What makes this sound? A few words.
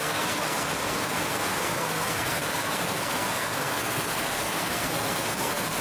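ambient noise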